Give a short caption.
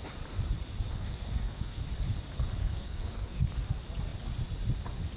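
A summer chorus of cicadas droning steadily at a high pitch.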